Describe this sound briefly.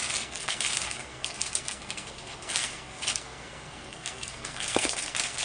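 Rustling and handling of a soft cloth hat and paper packaging as the hat is pulled on and items in a cardboard box are moved, with scattered light clicks and a low steady hum underneath.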